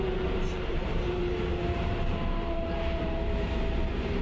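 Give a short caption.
Sendai Subway Namboku Line 1000 series train (car 1215) running, heard from inside the car: a steady rumble of wheels and running gear, with the traction motors' whining tones sliding slowly down in pitch.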